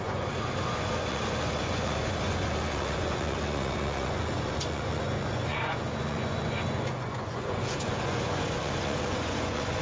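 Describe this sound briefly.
A semi truck's diesel engine pulling steadily under road noise inside the cab.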